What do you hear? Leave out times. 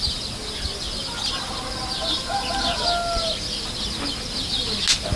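Wood fire burning in the firebox of a mud-and-straw bread oven.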